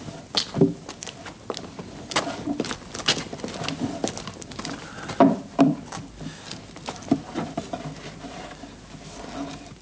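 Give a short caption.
Footsteps and irregular wooden knocks and thuds as workers carry and set down wooden tubs.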